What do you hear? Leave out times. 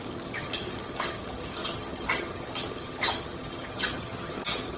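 Close-miked eating of rotisserie chicken.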